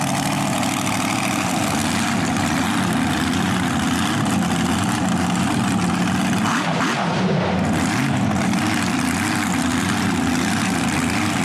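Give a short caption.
Mega mud truck's big engine running loudly at low speed, its pitch drifting up and down a little as the throttle is blipped.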